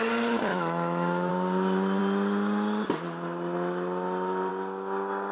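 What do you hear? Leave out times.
Opel Adam rally car's four-cylinder engine accelerating hard past.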